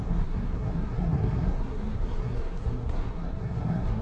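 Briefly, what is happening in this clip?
City bus heard from inside the cabin while riding: a steady low rumble of engine and road noise, with a few light rattles or clicks.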